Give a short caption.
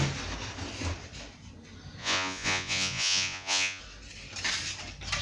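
Thin laminate edging strip being handled and flexed against the chipboard end of a kitchen worktop: irregular short rustles and scrapes, with a few light clacks.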